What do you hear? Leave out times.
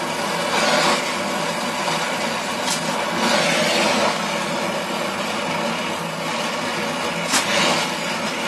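Donmet 132A gas welding torch flame hissing steadily while a pinhole leak in a steel water pipe is being welded with filler wire, with a few sharp pops.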